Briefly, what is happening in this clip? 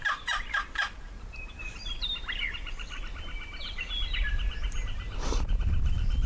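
Wild turkeys calling.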